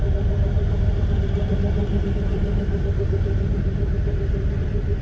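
Narrow-gauge diesel locomotive running as it rolls slowly past, hauling its coaches: a steady engine drone over a low rumble, with a held mid-pitched tone.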